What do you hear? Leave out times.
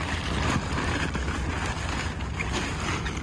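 Tent fabric rustling in irregular bursts as the bundled tent is stuffed into its carry bag, over a steady low rumble of wind on the microphone.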